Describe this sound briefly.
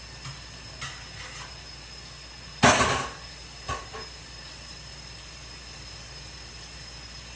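Dishes being washed and handled at a kitchen sink: a few sharp clinks and clacks.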